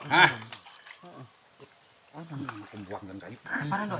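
Steady high-pitched drone of insects.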